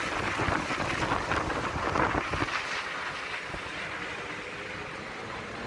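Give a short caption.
Rescue helicopter climbing away overhead.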